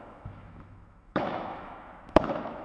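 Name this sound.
padel racket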